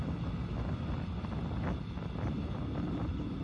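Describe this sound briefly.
Kubota M6040SU tractor's diesel engine running steadily while it pulls a rotary tiller through wet soil, with wind on the microphone.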